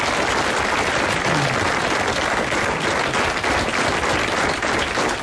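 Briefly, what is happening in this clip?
Studio audience applauding.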